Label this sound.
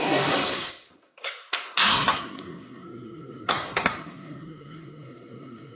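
gas stove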